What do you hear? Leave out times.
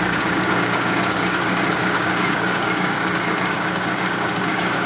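Milling machine running steadily while its cutter recuts the aluminium combustion chamber of a Harley-Davidson panhead cylinder head.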